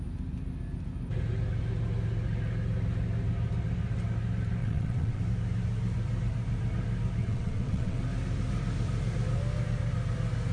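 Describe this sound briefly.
RoRo ferry's engines droning steadily, with a rushing hiss over the low hum.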